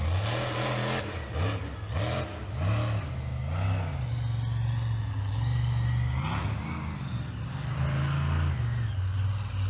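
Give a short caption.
Monster truck engine revving hard, over and over, its pitch climbing and dropping as the truck charges across the dirt and jumps.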